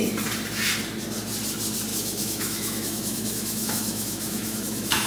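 Paint roller on an extension pole rolling wet paint onto a wall: a soft rubbing hiss that turns much louder about five seconds in.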